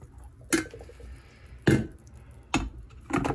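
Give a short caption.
Water poured into the reservoir of a Mr. Coffee 12-cup drip coffee maker.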